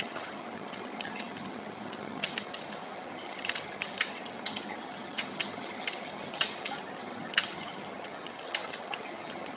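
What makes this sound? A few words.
clicks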